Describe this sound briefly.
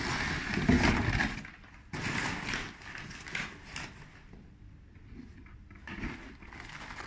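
Brown kraft packing paper crumpling and rustling as it is pulled out of a cardboard box, in irregular bursts with short pauses.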